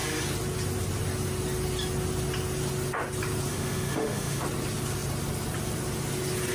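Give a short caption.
An engine running steadily.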